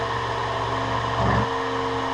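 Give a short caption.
Sieg X2 mini mill running a fly-cutting pass at about 800 RPM: a steady machine hum with several steady tones.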